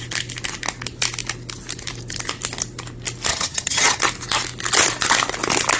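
A Magic: The Gathering promo booster pack's wrapper being torn open and crinkled in the hands: a run of irregular crackles that gets louder about three and a half seconds in.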